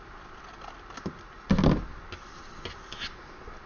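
Hands handling a paper bag page on a craft table: a single thump about two seconds in, then a soft rustle of paper.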